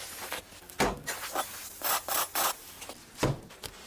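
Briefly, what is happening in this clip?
Close-up cooking sounds: a run of short, separate scraping and handling strokes as a burger is pressed and handled.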